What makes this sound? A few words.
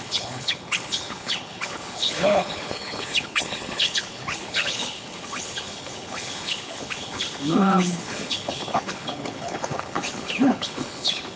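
outdoor ambience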